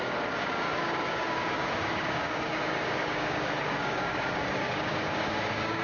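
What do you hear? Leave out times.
Crane truck's engine running steadily while it drives the hydraulic boom lifting a concrete septic tank, its speed rising and falling several times as the crane is worked.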